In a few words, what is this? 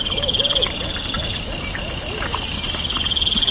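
cricket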